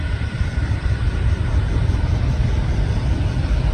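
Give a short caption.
Japan Airlines Boeing 787-8 landing.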